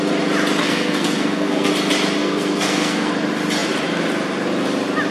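An engine running steadily, with occasional short crackles.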